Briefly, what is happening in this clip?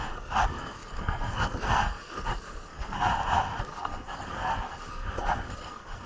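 River water rushing and splashing around a kayak, with low rumble on the action camera's microphone.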